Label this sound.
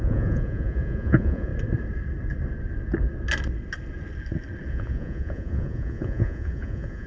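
speargun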